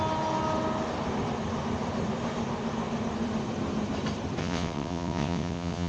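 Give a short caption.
Passenger train running at speed, heard from inside a coach: a steady rumble and rail clatter.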